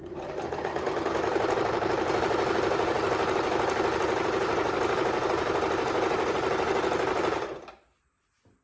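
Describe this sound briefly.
Pfaff hobby 4260 electric sewing machine stitching test patterns on sample cloth in two steady runs.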